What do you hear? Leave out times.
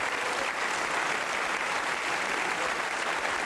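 A live audience applauding: steady, dense clapping from many hands.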